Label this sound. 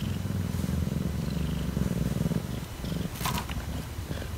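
cat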